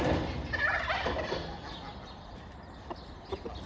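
Domestic turkey tom gobbling in the first second and a half, a rapid rattling call, with quieter farmyard bird calls after it.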